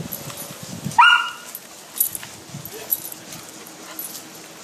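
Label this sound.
dog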